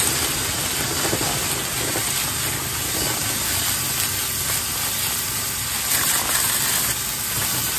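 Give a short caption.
Cordless drill spinning a flexible rotary brush rod inside a badly clogged dryer vent duct, the rod rattling and scraping in the duct, with a steady rushing noise and a few small knocks.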